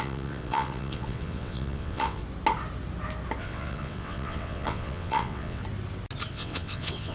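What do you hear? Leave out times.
A knife scraping the scales off a whole fish on a wooden cutting board.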